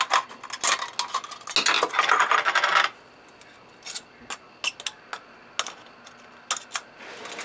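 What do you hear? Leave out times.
Scissors snipping through the thin aluminium wall of a soda can, a rapid run of sharp snips as the blades work around the can.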